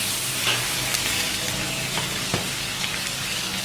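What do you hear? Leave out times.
Chopped chilies, tomato and leaves sizzling steadily in hot oil in a wok while being stirred, with a metal spatula scraping and tapping against the pan now and then. The vegetables are being sautéed until they wilt.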